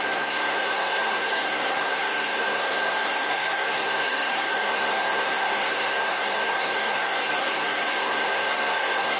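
A vintage 1970s–80s handheld blow dryer running steadily on a constant rush of air, with a steady high whine over it.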